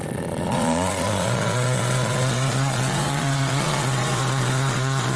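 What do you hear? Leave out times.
Small two-stroke New West 628 chainsaw cutting through a mahogany log, its engine speed rising and falling as the chain bites.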